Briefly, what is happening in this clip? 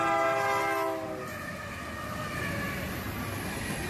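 Union Pacific diesel locomotive's air horn sounding for the grade crossing.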